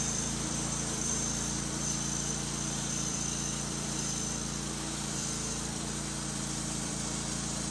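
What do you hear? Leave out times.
Wood-Mizer LT15 portable band sawmill running steadily, its engine driving the band blade as the saw head is pushed through a pine log.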